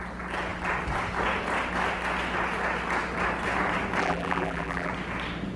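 Theatre audience applauding, fading out near the end.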